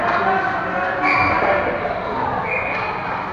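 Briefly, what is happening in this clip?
Indistinct spectator voices talking in an ice hockey arena, with faint knocks from play on the ice.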